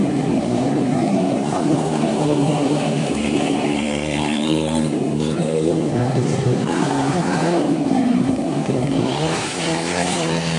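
Small youth dirt bike engines revving through a muddy motocross race. Several engines at different pitches rise and fall as the riders throttle on and off.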